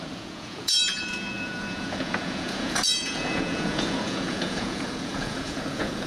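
PCC streetcar rolling past with a steady low rumble that builds gradually. Two sharp metallic clangs, each with a brief ringing tail, come about a second in and about three seconds in.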